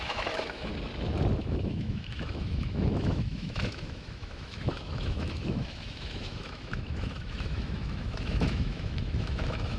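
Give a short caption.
Wind rushing over an action camera's microphone while riding a hardtail cross-country mountain bike down a dirt trail, with a low rumble from the ride.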